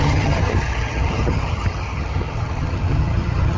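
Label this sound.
traffic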